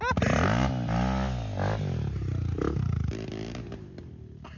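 Dirt bike engine revving hard, its pitch rising and falling as the rear wheel spins to roost mud. It eases off and gets quieter over the last second or so.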